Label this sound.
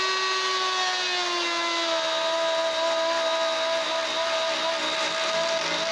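power drill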